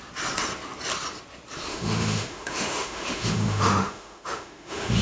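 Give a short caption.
Golden retriever and Labrador puppy play-fighting.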